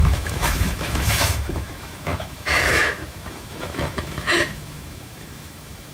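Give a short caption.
Soft thumps and fabric rustling as a cat paws at and pushes into a fleece blanket draped over a wooden chair.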